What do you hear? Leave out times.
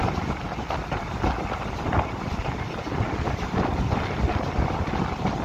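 BR Standard Class 4 4-6-0 steam locomotive 75014 Braveheart and its train running along the line, heard from aboard the train: a steady rumble of wheels on rail with frequent irregular clicks and knocks.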